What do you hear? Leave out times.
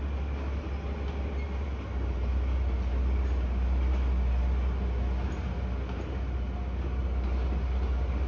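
C12 steam locomotive and its passenger coaches rolling slowly over station tracks during a shunting move.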